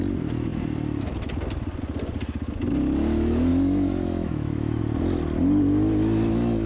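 Double overhead cam 300 dirt bike engine being ridden, its pitch rising and falling with the throttle. It opens up louder about three seconds in and again near six seconds.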